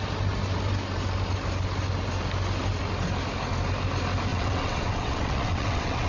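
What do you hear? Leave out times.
Water bowser truck's diesel engine running steadily as the truck drives slowly up and past at close range on loose graded soil.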